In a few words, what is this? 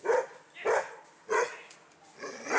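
dog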